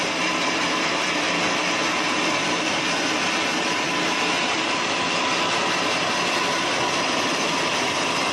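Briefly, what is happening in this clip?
Bandsaw mill running steadily as its blade saws through teak wood.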